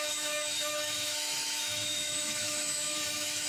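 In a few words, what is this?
CNC router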